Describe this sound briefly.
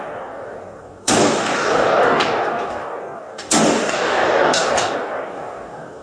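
CZ-52 pistol firing 7.62×25 mm rounds in slow aimed fire.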